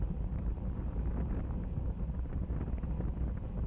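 Steady, loud wind rumble buffeting the microphone of a camera on a road bike moving at speed.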